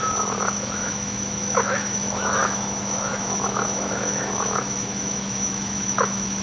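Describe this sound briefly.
Night chorus of frogs: short, irregular croaking calls scattered through, over a steady high-pitched insect drone and a low steady hum.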